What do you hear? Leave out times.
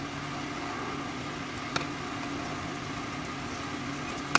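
Occasional sharp clicks and taps of small metal parts and a screwdriver against an aluminium carburetor body as the venturis are fitted.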